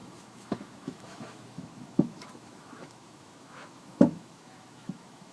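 About half a dozen soft, irregularly spaced knocks and clicks over quiet room tone. The loudest comes about three and a half seconds in.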